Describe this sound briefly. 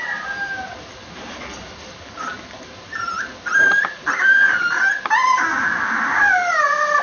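Newborn husky puppies squeaking and whimpering in thin, high cries: a few short ones early.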